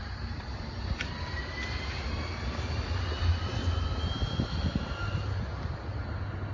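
Zurich Cobra low-floor electric tram passing close by: a low rumble from the wheels on the rails, loudest midway, with a whine from its electric drive sliding up and down in pitch.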